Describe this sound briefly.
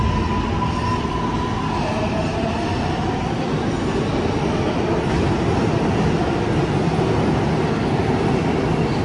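New York City subway train running through the station, a loud steady rumble and rush of noise.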